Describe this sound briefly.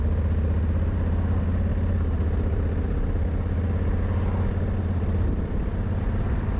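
Honda Africa Twin CRF1100L's parallel-twin engine running steadily under way, heard from on the bike, with a constant rush of wind and road noise.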